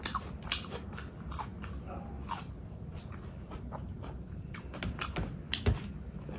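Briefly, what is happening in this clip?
A person eating close to the microphone.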